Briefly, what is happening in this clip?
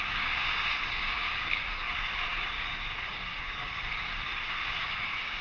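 Steady rush of wind and water spray from a kiteboard skimming fast across the water, picked up by the rider's action camera.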